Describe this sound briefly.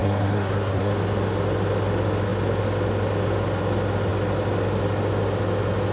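Engine-driven Wood-Mizer portable band sawmill running steadily with a constant low hum, its band blade sawing through a log and throwing sawdust.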